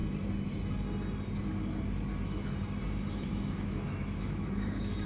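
Steady low mechanical hum with a constant drone throughout, and a few short clicks just after the start.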